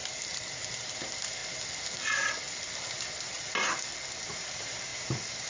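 Pancake batter sizzling in hot oiled non-stick frying pans as it is ladled in, a steady hiss, with two sharp clicks in the second half.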